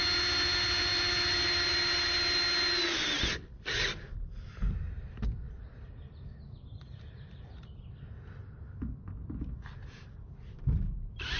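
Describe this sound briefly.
Cordless drill-driver running at a steady speed as it drives screws through a fitting into an Airstream trailer's aluminium skin.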